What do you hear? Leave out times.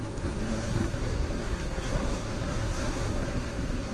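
BMW GS motorcycle engine under way.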